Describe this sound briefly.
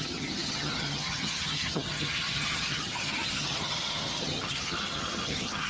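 Shop vacuum running with its hose working in an engine bay.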